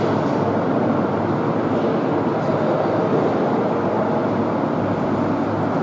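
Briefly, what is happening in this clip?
Steady rushing background noise, even in level and without rise or fall, like a fan or air cooler running.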